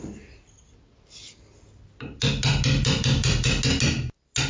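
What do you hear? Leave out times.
A hammer tapping a steel punch against a pin through the metal ferrule of a wooden tool handle, setting the pin.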